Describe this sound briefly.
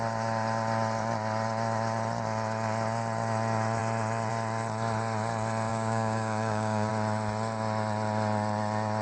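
68cc petrol mini weeder engine running at high, steady speed while its rotary tines churn soil.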